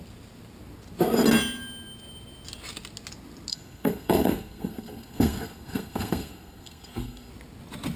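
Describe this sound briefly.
Toyota A340 automatic transmission parts being handled on a steel workbench as sealing rings are fitted on the center support: scattered light metal clicks and clinks.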